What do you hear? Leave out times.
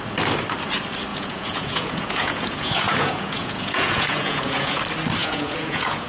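Unpacking by hand: plastic wrap and cardboard rustling, with scattered knocks and clicks as parts are moved in and out of the box.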